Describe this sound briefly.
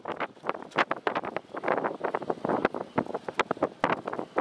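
Wind buffeting the microphone.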